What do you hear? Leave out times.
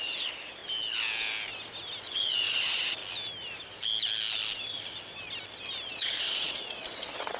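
Arctic terns calling over their nesting colony, many short overlapping calls that rise and fall in pitch: the terns defending their territory.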